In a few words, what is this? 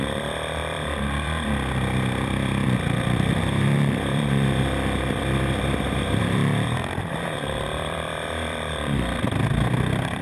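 motorcycle engine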